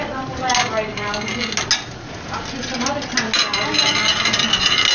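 Steel ball bearing rolling down zig-zag metal curtain-rod tracks, with several sharp metallic clicks spaced a second or so apart as it runs along and hits the track turns.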